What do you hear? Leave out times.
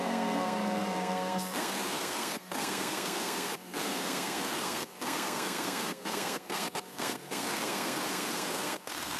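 Handheld electric angle grinder cutting and grinding hard river stone: a loud, harsh hiss of the disc on the rock, broken by many brief dips.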